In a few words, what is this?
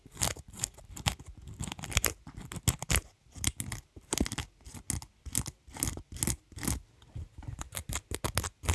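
object handling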